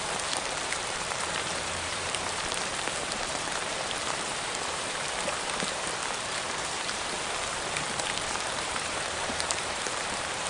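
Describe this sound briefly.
Steady rain falling: an even hiss of patter with many small, separate drop ticks scattered through it.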